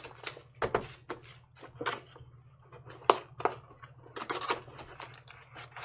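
Plastic shrink-wrap being torn and crinkled off a cardboard trading-card hobby box, then the box handled and opened and foil card packs pulled out, in irregular crackles and clicks. The sharpest click comes about three seconds in.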